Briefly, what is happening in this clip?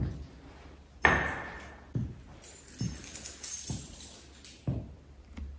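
Footsteps on a stone floor, a steady walking pace of short knocks.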